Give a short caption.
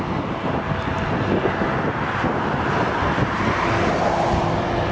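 Claas Jaguar 970 self-propelled forage harvester running at work, chopping whole-crop cereal silage, with a tractor pulling the trailer alongside.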